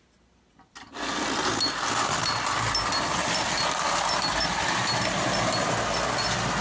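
Marx tin toy trains running on metal track: a steady clatter with many small repeated ticks that starts suddenly about a second in.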